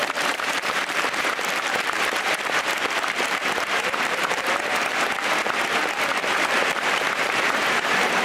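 Large stadium crowd applauding: a dense, steady wash of clapping from thousands of hands.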